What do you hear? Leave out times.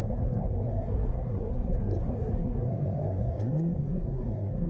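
A 2002 Corvette C5's LS1 V8 with a cold air intake, heard from inside the cabin while driving.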